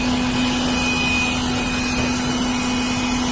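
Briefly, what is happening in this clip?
Richu hand-held electric blower running steadily, its motor giving a constant hum with a thin high whine above it while air rushes out of the nozzle.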